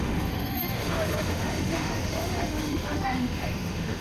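Steady low rumble of road traffic passing close by, with indistinct voices of passers-by talking over it from about a second in.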